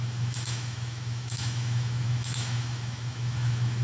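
Three faint double clicks of a computer mouse, about a second apart, over a faint steady low hum.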